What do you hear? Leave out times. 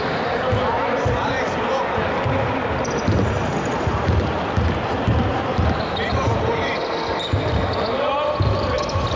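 Basketball bouncing on a hardwood court in a large, echoing sports hall, with players' voices throughout.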